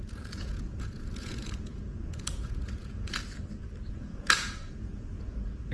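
Film-advance crank of a Zenza Bronica medium-format camera being wound, a soft mechanical whirr of gears broken by several clicks, the loudest about four and a half seconds in, as the 120 film is wound on toward frame one.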